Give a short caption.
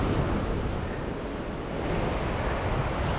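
Ocean surf breaking and washing over sea rocks, swelling and easing, with wind buffeting the microphone.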